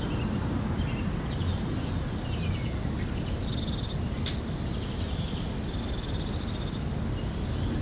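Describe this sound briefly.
Outdoor ambience: a steady low rumble with many small birds chirping and twittering throughout.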